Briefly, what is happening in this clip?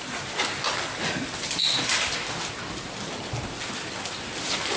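Bible pages being leafed through in a quiet room, with scattered soft rustles and clicks.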